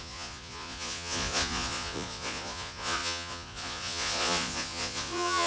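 Shiny foil-style Christmas wrapping paper crinkling and tearing as gifts are unwrapped, with irregular crackles and sharp rips. Near the end a child's voice gives a short drawn-out call that dips in pitch.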